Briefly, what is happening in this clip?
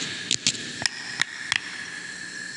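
Scattered clicks and cracks.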